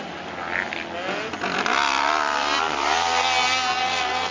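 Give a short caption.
Several 500 cc kart cross buggies racing, their high-revving motorcycle engines overlapping and rising and falling in pitch as the karts accelerate, brake and pass.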